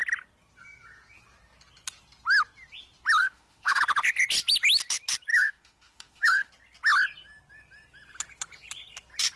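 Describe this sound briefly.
White-rumped shama (murai batu) singing.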